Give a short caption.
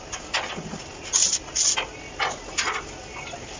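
Irregular sharp clicks and knocks of metal from work on a steel spiral staircase with round-pipe railings.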